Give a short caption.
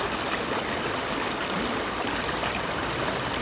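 Shallow river water babbling steadily over stones and through a small rocky cascade.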